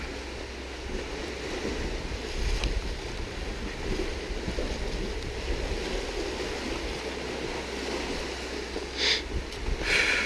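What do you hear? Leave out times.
Wind buffeting the microphone in a steady low rumble over the wash of sea waves on the rocks.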